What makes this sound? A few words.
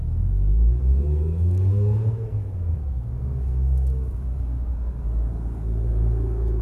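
engine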